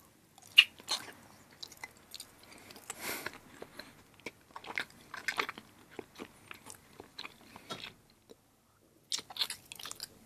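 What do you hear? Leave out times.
A person chewing and biting into block cheese, close to the microphone.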